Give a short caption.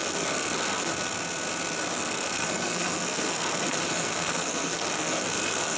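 Steady industrial noise of a large metal fabrication shop, with a constant thin high whine running through it. The noise changes abruptly a few times.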